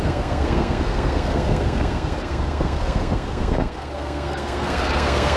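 Outdoor condenser fans of Ruud split-system condensing units running loudly, their air rush buffeting the microphone. About three and a half seconds in, the noise drops and a steady low hum from the next unit comes forward.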